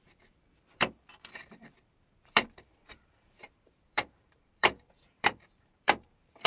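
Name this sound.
hand tool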